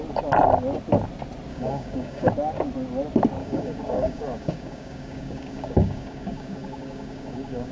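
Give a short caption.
Small outboard motor running steadily at low trolling speed, with several sharp knocks and clunks on the aluminium boat.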